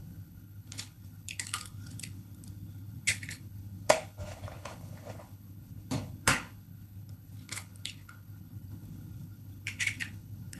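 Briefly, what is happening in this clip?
About a dozen sharp clicks and knocks at irregular intervals, from eggs and kitchen utensils being handled on a counter while scrambled eggs are made, over a steady low hum.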